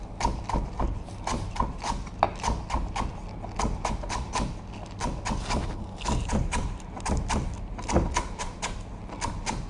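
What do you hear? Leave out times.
Knife slicing lemongrass stalks on a wooden cutting board.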